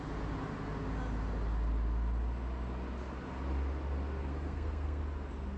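Steady low rumble with broad noise above it.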